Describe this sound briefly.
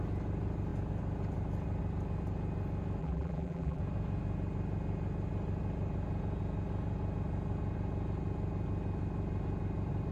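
Valtra T190 tractor's six-cylinder diesel driving a Junkkari HJ500 PTO wood chipper.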